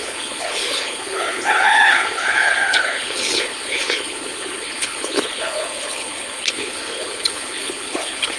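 A rooster crows once in the background, a call of about a second and a half starting some one and a half seconds in. Around it, short soft clicks of eating: mouth and chewing sounds and fingers working rice on a plate.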